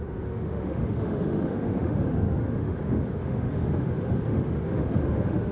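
Strong wind rushing over the microphone of a motorcycle riding at speed, a steady low rumble of wind and road noise.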